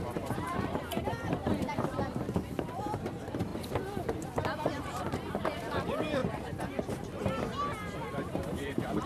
Kids and parents waiting for the public ice skating place will be opened.